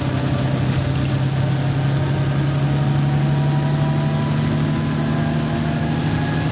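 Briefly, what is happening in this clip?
Midland Bluebird MCW Metrobus double-decker bus running under way, its engine note holding steady for most of the time.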